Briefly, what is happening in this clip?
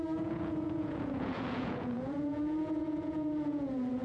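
FPV drone's motors and propellers whining, a steady pitched hum that wavers up and down with the throttle.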